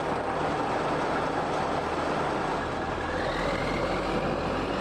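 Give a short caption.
Kirovets K-700A tractor's V8 turbo diesel running at high revs with a high whine that follows the engine speed.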